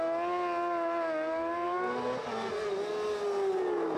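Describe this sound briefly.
Racing car engines revving hard as the cars power up the hillclimb.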